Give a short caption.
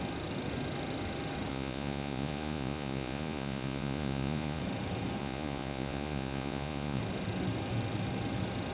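Steady cockpit noise of a Boeing 737 taxiing after landing: engine and air-conditioning hum over a low rumble, with a few faint steady tones.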